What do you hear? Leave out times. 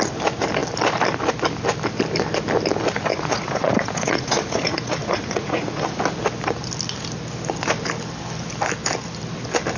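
Close-miked chewing of seared bonito and rice: a steady run of short, irregular wet mouth clicks.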